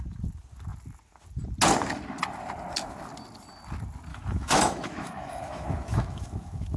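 Two rifle shots from a scoped rifle fired off a shooting bench, about three seconds apart, each followed by a rolling echo.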